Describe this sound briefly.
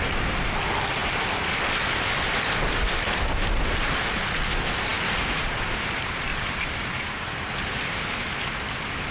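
Rain falling.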